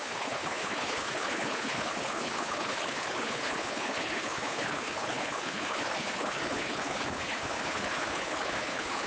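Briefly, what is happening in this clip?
Mountain stream rushing steadily over rocks.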